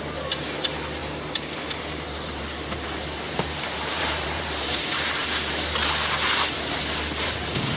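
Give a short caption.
Wind rushing over the microphone and skis hissing over packed snow as the camera skis along behind a skier.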